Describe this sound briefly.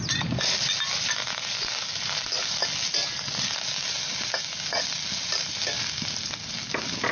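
Oil sizzling as chicken pieces and vegetables are stir-fried in a wok, with a metal spatula scraping and clattering against the pan.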